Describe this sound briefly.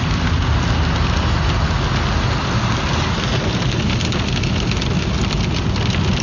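Hail pelting the car and the wet pavement through an open car window: a dense, steady patter made of many small ticks.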